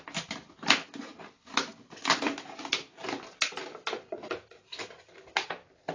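A knife sawing around a brown plastic PET bottle, the thin plastic crackling in quick, irregular clicks as it is cut and flexed.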